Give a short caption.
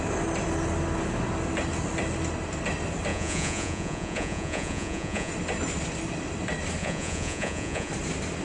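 Class S12 diesel multiple unit passing close by while accelerating: the wheels clatter over rail joints.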